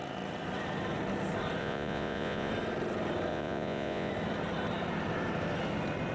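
Several motorcycles cruising together at highway speed: a steady, loud drone of their engines mixed with road noise.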